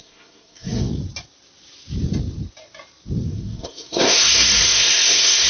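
Spatula stirring pumpkin pieces in wet masala in a kadhai, in low strokes about once a second. About three and a half seconds in, a loud, steady hiss starts as the freshly added water sizzles and steams in the hot pan under a steel plate lid.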